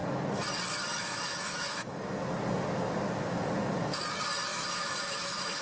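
Bench grinder running, with a small steel tool bit pressed against the wheel twice: grinding from about half a second to two seconds in, and again from about four seconds to nearly six, with only the grinder's motor hum in the pauses between.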